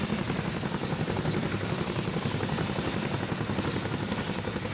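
CH-47 Chinook tandem-rotor helicopter running on the ground: a loud, steady rapid chop of its rotor blades with a thin, high turbine whine over it.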